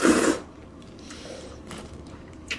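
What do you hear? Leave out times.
Close-miked eating of king crab: plastic gloves crinkling, crab shell tearing and cracking, and chewing, with scattered small clicks.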